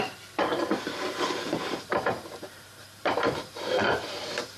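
A block of alder being seated against wooden bench dogs and clamped in a wooden workbench vise: a handful of irregular sharp wooden knocks with rubbing and scraping between them.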